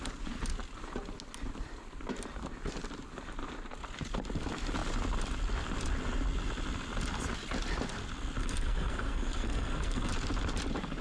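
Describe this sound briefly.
Ibis Ripmo mountain bike riding downhill over loose, rocky ground: tyres crunching and rattling over stones, with frequent sharp clicks and knocks, over a steady low rumble.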